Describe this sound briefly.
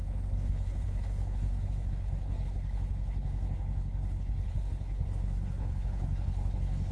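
Chevrolet Corvette C7's V8 engine idling steadily, with no revving.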